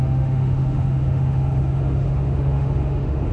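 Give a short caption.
Pickup truck's engine and road noise heard from inside the cab while driving, a steady low drone.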